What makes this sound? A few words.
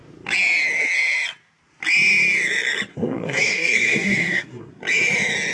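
warthog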